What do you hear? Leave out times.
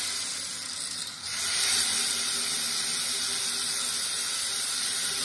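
Handheld angle grinder grinding the teeth of a steel pinion gear, a steady whine and hiss.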